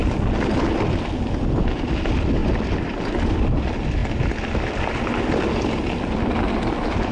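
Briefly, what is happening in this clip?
Mountain bike riding over a rough trail, with wind rumbling on the microphone and a steady run of small knocks and rattles from the tyres and frame.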